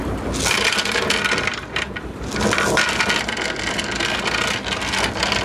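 Anchor chain rattling out over the catamaran's bow as the anchor is let go, a dense clatter of metal links.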